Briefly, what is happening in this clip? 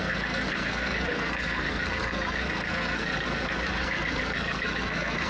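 Band sawmill running steadily with an even mechanical drone.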